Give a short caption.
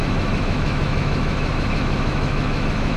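Caterpillar D11 bulldozer's diesel engine running steadily, with a deep, even beat.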